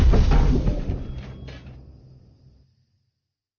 Droid falls over (messy)
My goal with learning sound is creating immersive soundscapes and imaginative moments. I want to create fantastic art, and I can’t reach the peak of my imagination without help. Big thanks to this community!
Also, go check out the profiles of the creators who made and recorded the elements of this sound: